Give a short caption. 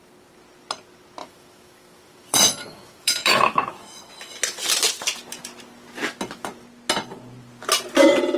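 Steel bar stock being handled and cut.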